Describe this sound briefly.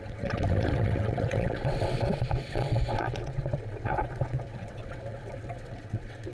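Muffled underwater sound as heard through a GoPro's waterproof housing.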